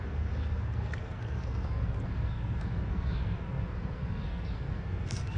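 Steady low rumble of the outdoors, with faint bird chirps. Near the end comes a quick cluster of clicks and rattles as the spinning rod and reel are picked up and handled.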